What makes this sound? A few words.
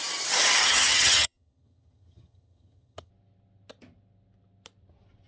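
helium tank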